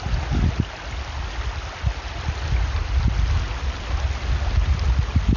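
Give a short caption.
Shallow, stony river flowing over rocks with a steady rush, with wind gusting on the microphone in irregular low buffets.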